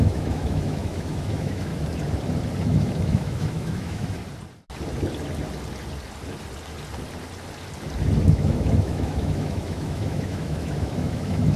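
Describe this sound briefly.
Rain falling.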